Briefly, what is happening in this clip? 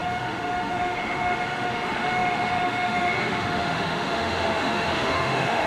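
Road traffic moving off across a railway level crossing as the boom gates lift, a loud steady rush of passing vehicles.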